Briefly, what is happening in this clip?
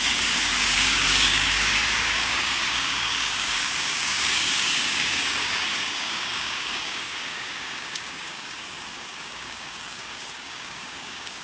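Heavy rain hissing steadily on a flooded road, with cars swishing through the standing water as they pass, a few times.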